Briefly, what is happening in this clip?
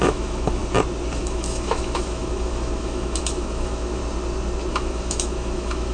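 A handful of light, scattered clicks and taps, about eight, over a steady low hum.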